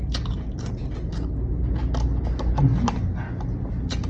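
Eating sounds close to the microphone: scattered, irregular light clicks and crackles of a person chewing food, over a low steady background hum.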